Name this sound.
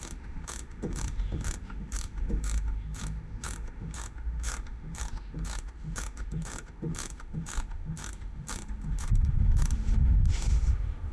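ratchet wrench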